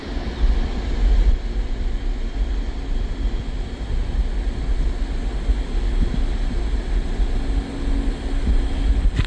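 Wind buffeting the microphone: a rough, fluctuating low rumble, with a brief rustle near the end.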